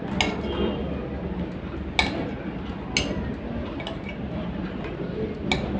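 A serving spoon clinking against ceramic plates four times, short sharp clicks spread a second or more apart, as fish curry and gravy are spooned onto rice.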